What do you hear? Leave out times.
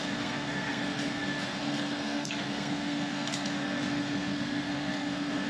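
A motor running steadily with a constant hum, with a few light clicks and taps over it.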